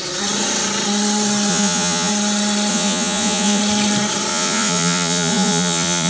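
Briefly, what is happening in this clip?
Water running from a kitchen tap into a steel pot.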